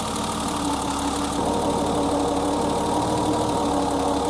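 BMW E30 engine idling steadily with its airflow meter unplugged, running on a stored airflow-sensor-circuit fault (code 07). It gets slightly louder about one and a half seconds in.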